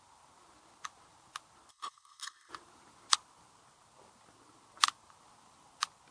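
A handful of sharp, irregular clicks, about seven in all, over a faint steady hiss. The sound cuts off abruptly near the end.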